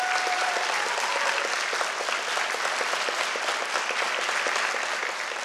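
Audience applauding: dense, steady clapping that begins to tail off near the end.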